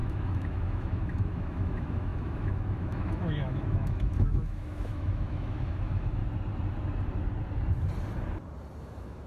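Road and tyre noise inside a moving car's cabin: a steady low rumble. It cuts off about eight seconds in, leaving quieter outdoor air.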